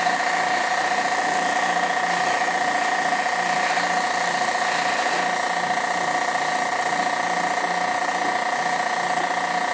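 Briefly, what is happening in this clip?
Small airbrush compressor running with a steady whine over a hiss of air.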